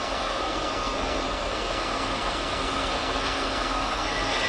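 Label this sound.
diesel locomotive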